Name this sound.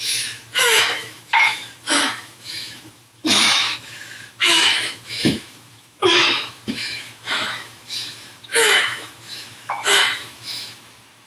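breathing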